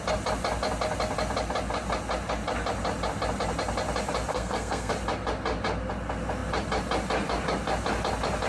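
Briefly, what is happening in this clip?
Diesel engines of heavy construction machinery running steadily, with a rapid, even knocking rhythm.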